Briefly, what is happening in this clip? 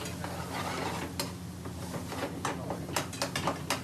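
Metal spoons stirring and scraping around frying pans of curry sauce sizzling over gas burners.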